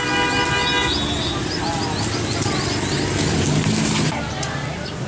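A vehicle horn sounds once, a steady toot of about a second at the start, over people talking and street noise. A louder low rumble swells about three and a half seconds in and cuts off suddenly.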